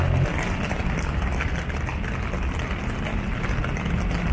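Rain falling with the low rumble of road traffic, the rumble heavier in the first half second.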